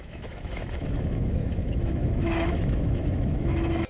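Mountain bike descending a rough forest singletrack, heard through the mounted camera's microphone: wind buffeting and the rumble and rattle of tyres and frame over the trail, getting louder about a second in. Two short squeals ring out in the middle and near the end, and the sound cuts off suddenly.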